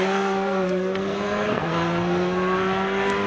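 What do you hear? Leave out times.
Rally car engine pulling hard as the car accelerates away, its note climbing.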